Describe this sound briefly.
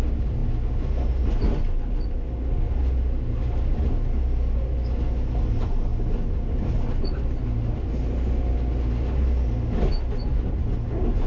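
Hyundai excavator's diesel engine running steadily under load, heard from the operator's cab as the bucket works rocks. A few short knocks of stone and steel break in at times.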